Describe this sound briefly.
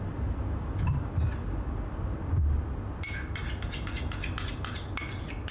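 Spoons clinking and knocking against glass seasoning jars and a ceramic bowl as seasoning is scooped onto chicken.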